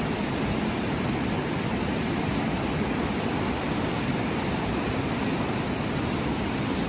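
A steady, even rushing noise with no separate events, broken by a split-second dropout near the end.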